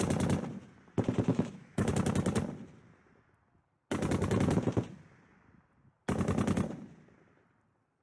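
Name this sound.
gunfire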